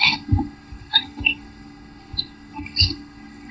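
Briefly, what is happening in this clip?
Typing on a computer keyboard: an uneven run of about a dozen short key clicks with brief pauses between them.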